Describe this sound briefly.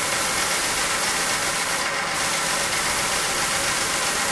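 Sprayer spraying the ceiling.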